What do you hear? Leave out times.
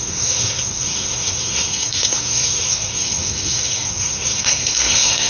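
A steady, high-pitched insect chorus of crickets shrilling, with a few sharp clicks from handling or snapping twigs.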